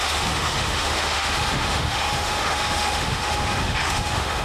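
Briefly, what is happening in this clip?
A John Deere 6150R tractor's six-cylinder diesel engine works under load while pulling a reversible plough through the soil.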